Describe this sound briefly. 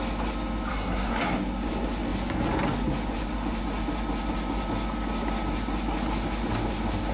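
Hydraulic excavator's diesel engine running steadily as it digs and loads broken rock, with a few sharp clanks of rock against steel.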